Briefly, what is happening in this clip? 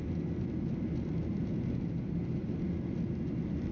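Steady cabin noise inside a Boeing 737-800 airliner in flight: the low roar of its CFM56-7B turbofan engines and the rushing air, with a faint steady whine over it.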